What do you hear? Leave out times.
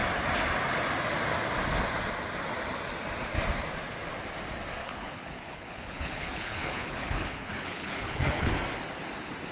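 Ocean surf: waves washing ashore as a steady rushing noise.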